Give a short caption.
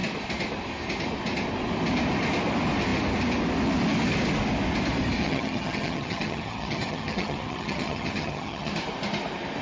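LHB passenger coaches of an Indian Railways express passing at speed, their wheels clattering over the rail joints in a quick run of clicks.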